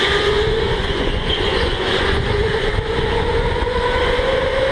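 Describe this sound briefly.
Electric go-kart motor whining, the whine climbing slowly in pitch as the kart gathers speed and dropping back each time it slows, over a steady low rumble.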